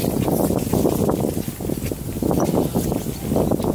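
Irregular scuffs and low knocks of shoes stepping down steep bare granite and hands shifting on the cable handholds, a few a second.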